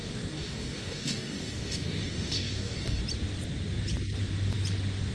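Outdoor ambience: a steady low rumble with a faint, short, high chirp repeating about every two-thirds of a second.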